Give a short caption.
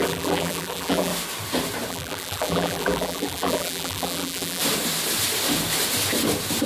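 Appenzell goat kids romping: irregular knocks and clatter of small hooves jumping against wooden pen boards, with straw rustling underfoot.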